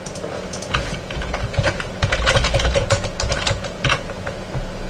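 Typing on a computer keyboard: a run of quick keystrokes starting about a second in, densest in the middle, ending with a single stroke about four seconds in.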